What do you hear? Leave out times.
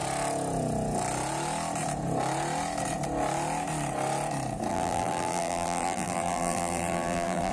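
Small pickup truck's engine revving hard while the truck drifts, its pitch rising and falling again and again.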